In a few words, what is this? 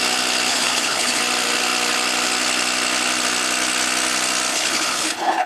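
impact driver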